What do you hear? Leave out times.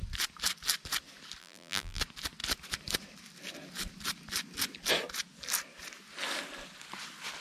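Gloved hands handling dry leaf litter and soil around a dig hole.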